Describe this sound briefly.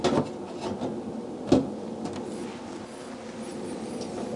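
Hands handling a desktop PC case on a wooden shelf: a few knocks and some rubbing.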